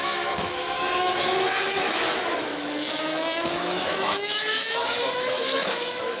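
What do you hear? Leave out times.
Single-seater racing cars lapping during BOSS GP practice, their high-revving engines climbing and dropping in pitch with each gear change.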